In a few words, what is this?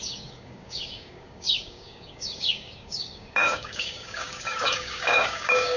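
bird, pouring water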